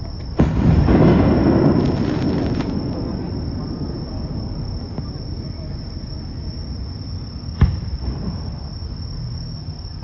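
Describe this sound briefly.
Aerial fireworks bursting: four sharp bangs.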